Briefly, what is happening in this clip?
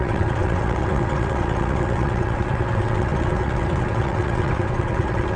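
Freightliner Classic XL semi truck's Detroit Diesel 12.7-litre inline-six diesel running steadily at low revs, an even drone with no revving.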